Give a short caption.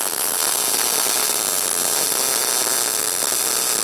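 Lincoln PowerMIG 210 MP MIG welding arc burning steadily on 1/8-inch steel, fed with .025-inch wire at about 330 inches a minute and 18 volts under argon-CO2 (C25) gas, giving a continuous loud crackling hiss.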